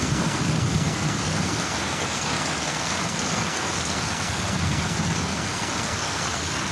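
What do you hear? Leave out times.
Heavy monsoon rain pouring steadily.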